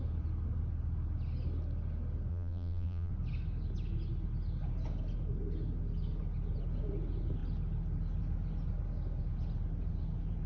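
Small birds chirping in quick, irregular calls over a steady low hum.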